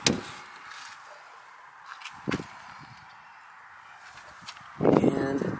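A few sharp clicks and a knock over a faint steady hiss, then a brief man's voice near the end.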